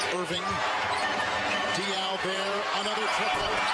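Basketball game broadcast audio: a ball being dribbled on a hardwood court over steady arena crowd noise, with a commentator's voice in the mix.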